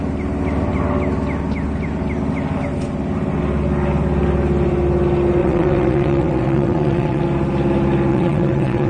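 Cessna 172 single-engine propeller plane flying overhead: a steady drone of the piston engine and propeller, growing a little louder about three and a half seconds in as it passes closer.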